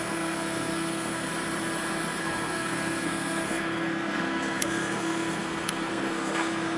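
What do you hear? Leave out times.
Electric hydraulic pump motor of a Linde K10 tri-lateral man-up order picker running with a steady whine as the tri-lateral head turns the forks.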